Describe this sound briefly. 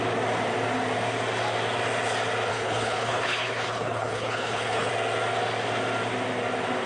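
Wheeled feller buncher's diesel engine running steadily under load, a deep, even drone, as the machine works into a bamboo stand.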